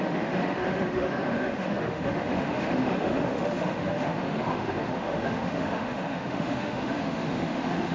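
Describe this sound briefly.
Historic tram, Große Berliner Straßenbahn motor car 2990 with its trailer, rolling along street track: wheels running on the rails, mixed with passing car traffic.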